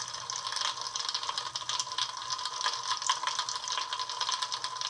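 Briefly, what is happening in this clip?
Rapid, irregular crackling of many tiny pops: blobs of manganese heptoxide igniting in small explosions where they meet the ethanol layer over sulfuric acid and potassium permanganate, the 'chemical thunderstorm in a beaker'.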